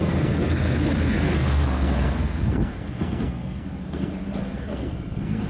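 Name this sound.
vehicle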